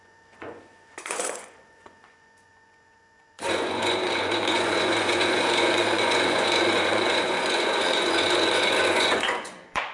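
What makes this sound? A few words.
bandsaw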